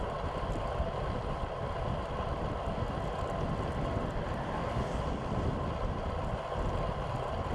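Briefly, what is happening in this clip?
Steady wind noise buffeting an action camera's microphone on a road bike riding at about 35 km/h, mixed with the tyre and road noise of riding on wet pavement.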